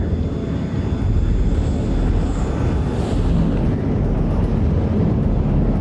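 Twin turbofan engines of an F/A-18 Super Hornet on a carrier landing approach, heard from the cockpit: a steady rushing jet noise over a deep rumble, getting a little louder after about a second.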